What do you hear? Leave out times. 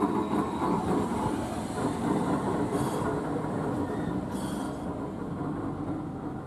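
An Iyotetsu Moha 50-type streetcar running past on its rails and drawing away.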